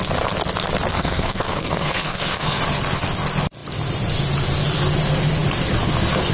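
Tomato-and-spice masala sizzling in hot oil in a non-stick karahi while a spatula stirs it through. The steady hiss breaks off for an instant about three and a half seconds in, then carries on.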